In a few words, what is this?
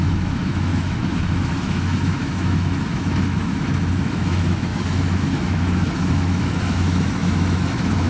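combine harvester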